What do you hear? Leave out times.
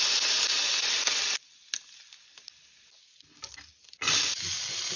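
Kitchen food-prep sounds.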